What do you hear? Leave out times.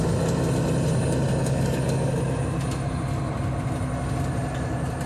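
Mack R-model truck's diesel engine running steadily while driving, heard from inside the cab, with clicking and rattling throughout.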